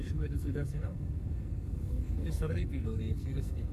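Steady low rumble of a car on the move, heard from inside its cabin, with a man talking over it in two short stretches.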